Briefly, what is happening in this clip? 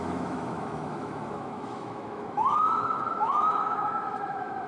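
Fire department emergency vehicle sirens as the rigs respond from the station.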